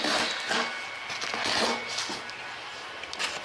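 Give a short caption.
Utility knife slitting the packing tape on a cardboard shipping box, in a few scraping strokes with cardboard rustling.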